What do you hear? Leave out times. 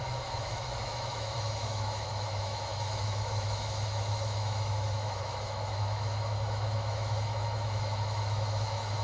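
A truck driving through town, heard through an action camera mounted on its hood.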